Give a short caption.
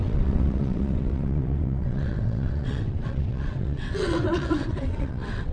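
Two women gasping, sobbing and whimpering in short broken breaths.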